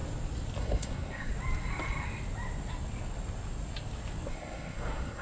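A rooster crows twice: once about one and a half seconds in, and again starting near the end. Underneath runs a steady low rumble, with a few light clinks of a ladle against the wok.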